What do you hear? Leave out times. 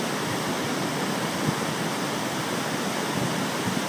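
Snowmelt-swollen river rapids: whitewater rushing steadily over boulders and rock slabs.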